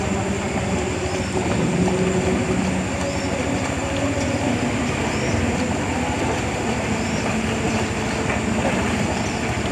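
Steady rush of a fast-flowing river, with a small bird giving a short high chirp every second or two and one sharper call near the end.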